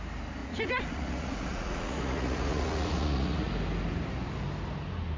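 A road vehicle passing on the street, its low engine and tyre noise swelling to a peak about two and a half to three and a half seconds in and then fading away.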